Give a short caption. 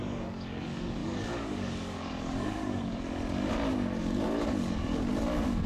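Radio-controlled aerobatic model airplane's motor and propeller in flight. The pitch swings up and down repeatedly as the plane manoeuvres.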